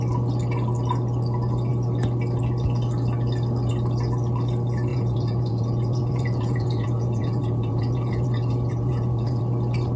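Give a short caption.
Aquarium pump humming steadily, with water trickling and dripping in the tank.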